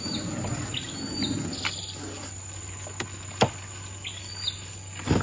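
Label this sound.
bird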